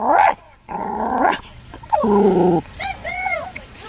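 Yorkshire terrier mix dog barking repeatedly: several drawn-out barks in the first three seconds, then shorter high yips.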